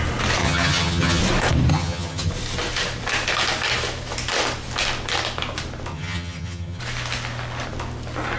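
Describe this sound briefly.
Tissue paper crinkling and rustling in short irregular bursts as a wrapped cloth item is handled and pulled out, over a steady low hum.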